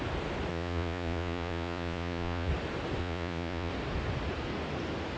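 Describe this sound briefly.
Steady rush of river water pouring over a low weir.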